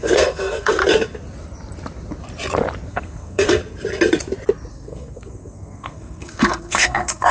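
Stainless steel stacking food containers clinking and knocking together as they are handled and stacked, in a scattered series of short metallic clinks.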